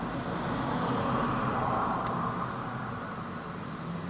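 Steady background rumble and hiss with no clear event, swelling for a couple of seconds and then easing.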